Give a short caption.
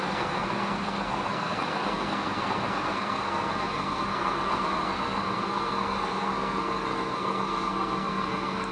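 Volvo A35D articulated dump truck's diesel engine running steadily as the truck drives slowly away, its pitch wavering slightly.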